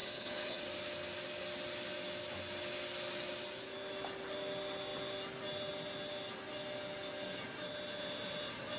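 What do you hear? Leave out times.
CNC router spindle and shop vacuum running while a flat bit surfaces the table top: a steady whine under cutting noise.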